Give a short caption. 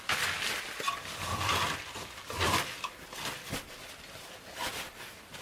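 Close, irregular handling noises: rustling, crinkling and knocking as hands work tent fabric and a flexible aluminium heater duct.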